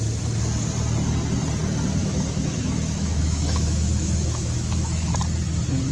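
A motor vehicle's engine running steadily, a continuous low rumble.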